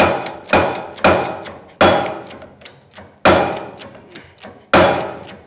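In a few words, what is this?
hydraulic puller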